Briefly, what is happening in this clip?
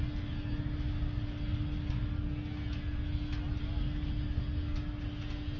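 5000 kW biomass sawdust burner firing at full flame: a steady, heavy rumbling roar of the flame jet with a steady low hum running through it.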